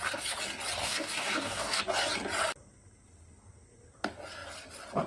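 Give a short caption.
Metal spoon stirring and scraping against the side and bottom of an aluminium pot of milk and custard mixture. It comes in three spells.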